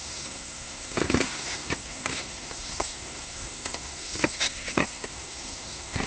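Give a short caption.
A steady high hiss with scattered light clicks and taps as pieces of cauliflower mushroom are dropped into a small skillet.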